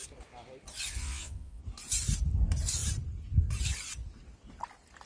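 Knife blade drawn across a sharpening stone: five grinding strokes about a second apart, stopping a little over three and a half seconds in.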